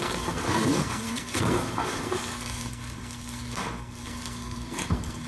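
Handling noise from a boxed Funko Pop figure and its packaging, with a sharp knock about one and a half seconds in and a smaller one near the end, over a steady low hum.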